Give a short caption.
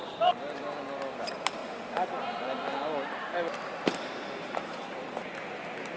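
Table tennis balls being struck by bats and bouncing on tables: a scattered, irregular series of sharp clicks from rallies, over indistinct voices in the background.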